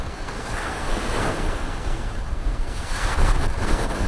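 Small waves breaking and washing up the sand at the shoreline, swelling about a second in and again around three seconds in, with wind buffeting the microphone.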